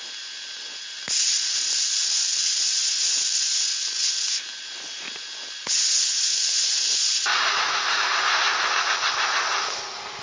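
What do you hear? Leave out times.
TIG welding arc hissing steadily as filler rod is fed into a steel sheet-metal patch.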